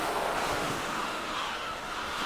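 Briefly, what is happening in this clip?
Sea surf.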